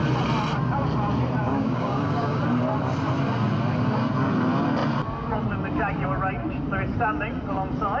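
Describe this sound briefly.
Engines of several banger racing cars running hard together, their pitches rising and falling in overlapping revs as they race.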